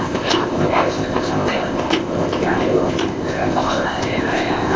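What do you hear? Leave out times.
A large knife chopping through rohu fish and striking a wooden chopping block.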